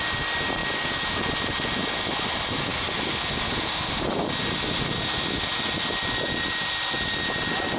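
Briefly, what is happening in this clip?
Leister Varimat automatic hot-air roof welder running as it welds a PVC membrane seam: the steady rush and hiss of its hot-air blower with a thin, high, steady whine.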